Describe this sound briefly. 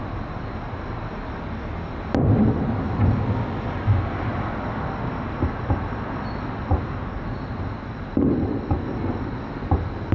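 Distant aerial fireworks bursting.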